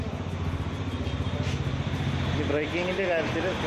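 Royal Enfield Bullet 350's single-cylinder engine idling steadily.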